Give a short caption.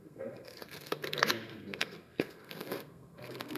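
Clear plastic protective film being pulled off a motorcycle seat by hand, crinkling and tearing irregularly.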